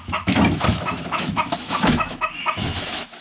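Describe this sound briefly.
Chickens clucking, mixed with knocks and scrapes as a wooden hutch is shifted on a pickup truck's bed liner.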